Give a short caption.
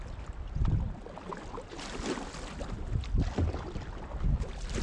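Kayak paddling on a river: paddle blades splash in the water, and several irregular low thumps are the loudest sounds.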